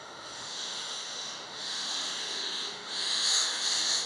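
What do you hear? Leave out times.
LMS Princess Coronation Class steam locomotive 46233 Duchess of Sutherland working a train with a rhythmic exhaust beat that grows louder as it approaches.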